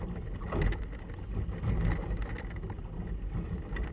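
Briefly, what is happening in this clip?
A motorboat's engine running steadily while under way, under a heavy low rumble of wind and water.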